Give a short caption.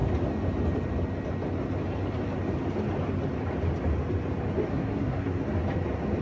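TESAB 1150TC tracked cone crusher running under load, crushing rock: a loud, steady rattling din of stone going through the crusher and onto the conveyors.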